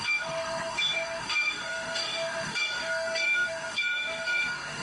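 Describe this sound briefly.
Soo Line 1003 steam locomotive, a 2-8-2 Mikado, hissing steam.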